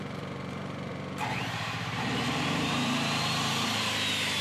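Yamaha EF3000iSEB inverter generator idling low in economy mode. About a second in, a corded 15-amp circular saw starts up with a rising whine, and the generator's engine bogs down, almost stalling under the sudden load, then picks up speed and runs faster to carry the saw.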